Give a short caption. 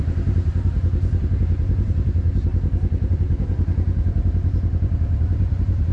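Side-by-side UTV engine idling steadily with a low, even rumble.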